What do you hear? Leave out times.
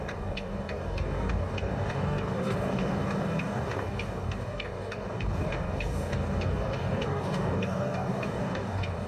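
Semi truck's engine running with steady road noise, heard from inside the cab.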